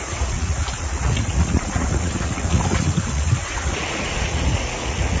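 Wind buffeting the microphone in an uneven low rumble, over the hiss of seawater washing against shoreline rocks.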